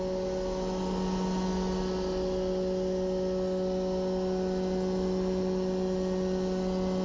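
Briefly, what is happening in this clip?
Gravity-feed paint spray gun hissing as it sprays the car, over the steady hum of the paint booth's ventilation.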